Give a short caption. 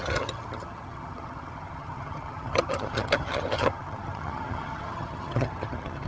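Someone moving about inside a parked car, with the engine off. A few sharp knocks and clicks of interior trim being handled ring out over a low steady background hum.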